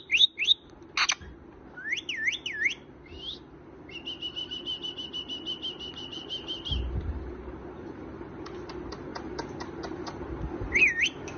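A pet parakeet making short whistled calls that sweep down and up, with a long, fast trill of repeated notes in the middle. Near the end comes a run of sharp clicks, followed by two more whistles.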